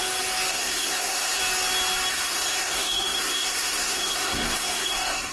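Vacuum cleaner running loudly and steadily with a whine over a rush of air. It is switched off about four and a half seconds in, and its pitch falls away as the motor winds down.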